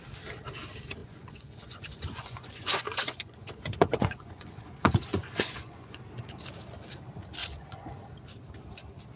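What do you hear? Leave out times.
Pages of a Bible being leafed through and handled.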